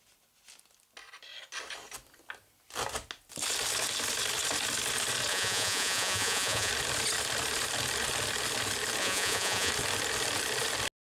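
Hand-cranked Cabbage-kun commercial cabbage slicer: a few light clicks and rustles as a cabbage is fitted to the pusher. From about three seconds in, a steady, dense crunching as the rotating blades shred the cabbage at speed. It cuts off abruptly near the end.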